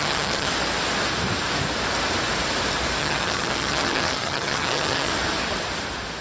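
Steady loud rush of running water, which drops away sharply just before the end.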